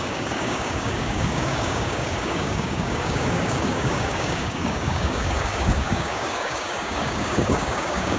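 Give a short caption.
Fast-flowing spring meltwater rushing and churning in a steady roar, with wind gusting on the microphone.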